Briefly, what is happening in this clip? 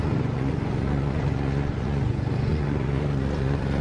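Small engine of an amusement-park antique-style ride car running steadily as the car moves along.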